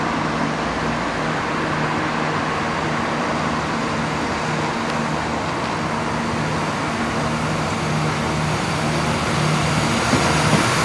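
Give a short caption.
Class 170 Turbostar diesel multiple unit pulling away from a station: its underfloor diesel engines run at a low drone.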